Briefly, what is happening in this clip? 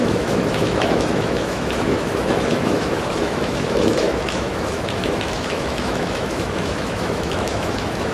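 Steady rain falling on a wet paved street, a dense, even hiss of drops splashing on the puddled road.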